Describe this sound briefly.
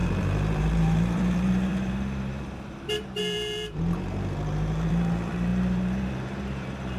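A toy truck's small DC gear motor running as it drives along concrete: a low steady hum that swells and fades.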